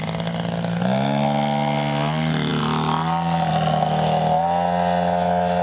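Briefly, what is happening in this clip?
Gasoline engine of a large radio-control model plane, a DA150 twin-cylinder two-stroke, running under power.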